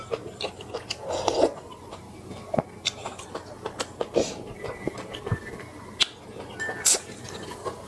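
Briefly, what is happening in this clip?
Close-miked eating: a metal spoon and wooden chopsticks clicking and tapping against a glass bowl of fish congee broth, with a few louder slurps from the spoon and chewing.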